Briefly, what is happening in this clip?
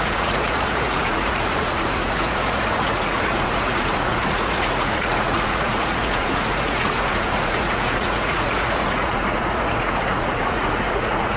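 Heavy rain falling in a steady downpour, a dense even hiss of drops.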